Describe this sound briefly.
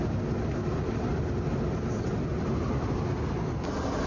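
Steady low rumble of cabin noise inside an Airbus A330neo airliner.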